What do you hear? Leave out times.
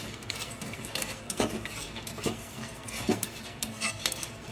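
Metal spoon stirring dry-roasted coriander seeds, cumin, black peppercorns and dried red chillies in a frying pan: irregular scraping and rattling of the seeds across the pan, with a few sharper clinks of the spoon against the pan.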